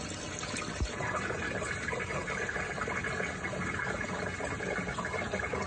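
Dirty wash water pouring from a portable washing machine's drain hose into a floor drain: a steady splashing gush, with a single low thump about a second in.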